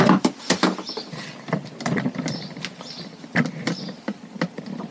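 Handling noise: a string of light knocks, clicks and rustles as equipment is moved about, loudest in a cluster right at the start.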